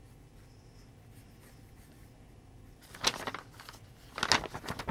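Pencil strokes scratching on drawing paper: quiet at first, then one short stroke about three seconds in and a quick run of strokes near the end.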